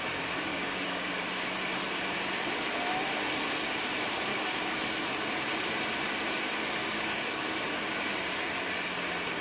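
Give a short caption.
Piper PA-25 Pawnee's piston engine and propeller running in flight, heard from inside the cockpit with airflow noise.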